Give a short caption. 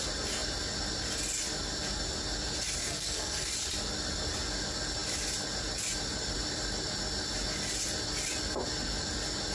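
Knife peeling a chayote (chocho) by hand.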